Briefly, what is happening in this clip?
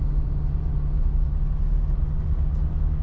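Cabin noise of a passenger van driving at road speed: a steady low rumble of engine and tyres.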